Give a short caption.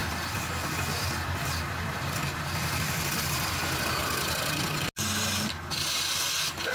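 A hand-held scraping chisel cutting into wood spinning on a lathe.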